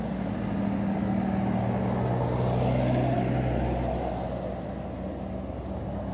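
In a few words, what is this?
road traffic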